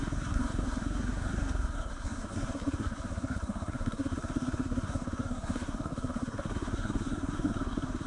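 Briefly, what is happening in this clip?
KTM 690's single-cylinder four-stroke engine running as the motorcycle rides slowly along a muddy, rutted track.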